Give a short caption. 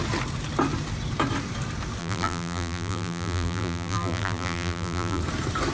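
Foil-wrapped fish grilling on a bed of charcoal embers.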